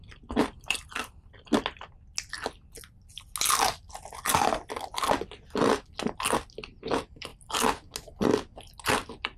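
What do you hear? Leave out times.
Close-miked crunching of battered deep-fried anchovies being bitten and chewed: a dense run of crisp crackles.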